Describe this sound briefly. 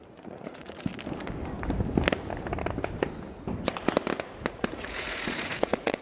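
Fireworks going off, a steady run of sharp bangs and crackles over a low rumble.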